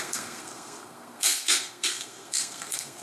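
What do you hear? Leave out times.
Torque wrench ratcheting on the bolts of a BMW S52 engine's crankshaft and rod assembly as they are re-torqued.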